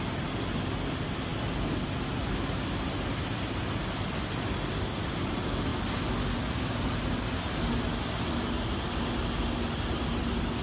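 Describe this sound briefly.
LDPE film recycling washing line running: loud, steady machinery noise with a constant low hum under an even rush.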